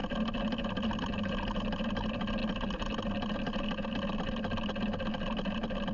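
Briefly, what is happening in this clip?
7¼ inch gauge miniature locomotive running along the track, its motor giving a steady, unchanging drone.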